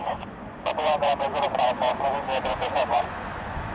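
A man's voice over an air traffic control radio, thin and narrow in sound, with a short gap in the talk about half a second in.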